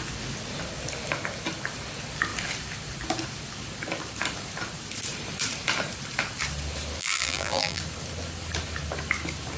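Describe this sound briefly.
Italian greyhound chewing a dried pig ear: scattered small crunches and crackles, with a few louder sharp cracks.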